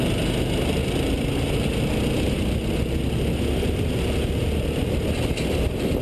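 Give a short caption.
Racing go-kart engine heard from onboard, running hard throughout. Its pitch rises and falls as the kart accelerates out of and slows into the corners.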